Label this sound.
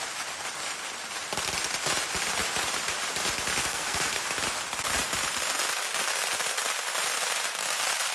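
firecracker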